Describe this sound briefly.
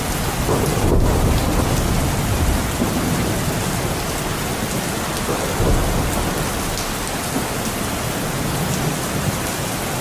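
Steady rain with thunder.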